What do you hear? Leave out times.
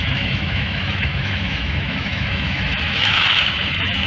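Battery-powered Thomas & Friends toy train running on plastic track: the small electric motor and gears whirring steadily, with the wheels rattling over the track joints.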